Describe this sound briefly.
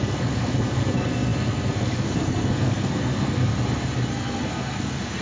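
Caterpillar C13 ACERT diesel engine of a 2009 NABI 416.15 transit bus, running at a steady pitch with a loud, even low hum.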